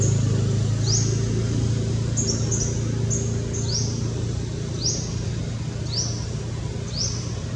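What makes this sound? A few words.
vehicle engine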